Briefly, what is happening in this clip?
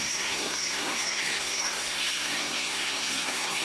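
Aquarium aeration bubbling: a steady stream of air bubbles rising from an air stone and splashing at the water surface of a bare glass tank.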